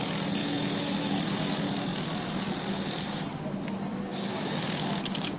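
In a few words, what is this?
sewing machine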